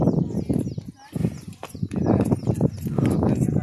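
Voices of a group of people talking and calling out, over a heavy low rumble in repeated irregular surges.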